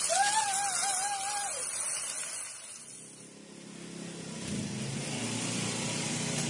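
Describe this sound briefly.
Hose water spraying onto a pile of lead plates and grids from scrapped car batteries, a steady hiss.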